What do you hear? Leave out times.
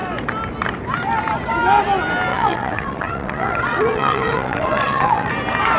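Scattered shouts and calls from players and spectators at a girls' high school soccer game, many short cries overlapping with no running commentary.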